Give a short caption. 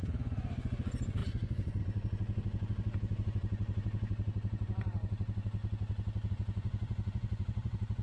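ATV engine idling steadily, an even low putter that holds unchanged throughout.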